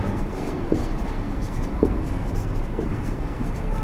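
Marker pen writing on a whiteboard: quiet scratching strokes as words are written.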